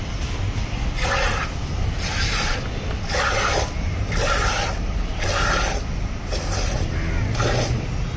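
Hand milking a buffalo: jets of milk squirting into a steel mug of frothy milk, a short rasping hiss about once a second with each pull on the teat.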